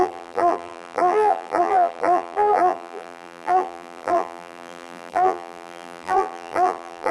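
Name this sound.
dog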